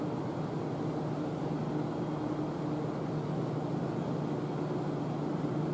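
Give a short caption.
A 1900-series streetcar, ex-Kyoto City Tram, standing at the platform with its onboard equipment humming steadily.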